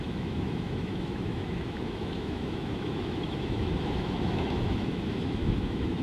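Wind rumbling on an outdoor microphone, a steady low rumble with a fainter hiss, and a few faint high chirps.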